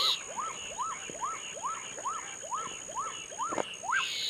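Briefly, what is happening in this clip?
Black-capped donacobius pair in duet display.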